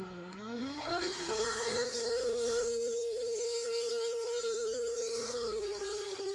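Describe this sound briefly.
Sentry 7V8 outdoor warning siren sounding the wailing attack signal, here used for the weekly fire test.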